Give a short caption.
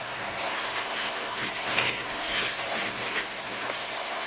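Many fish thrashing and splashing at the surface of crowded shallow water.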